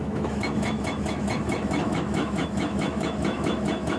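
SSI S81 hydraulic rock breaker on an excavator hammering rock, its chisel striking at a fast, even rate of about six blows a second from about half a second in, over the steady running of the excavator's engine.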